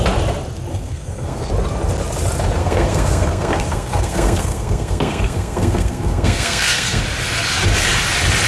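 Retractable hose reel of a Giraffe Tools Grandfalls wall-mounted pressure washer winding its high-pressure hose back in, with a low rumble as the reel turns. A louder hiss comes in over the last couple of seconds as the hose runs in through the hand guiding it.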